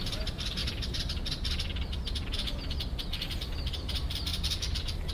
Tongxiao Shrine, Tongxiao Township, Miaoli County - Japanese shrine
Japanese shrine, Birds call